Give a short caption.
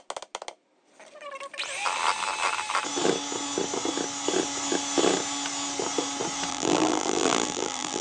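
Electric hand mixer running, its beaters whirring through thick pumpkin and egg-yolk cake batter in a stainless steel bowl with a regular clatter.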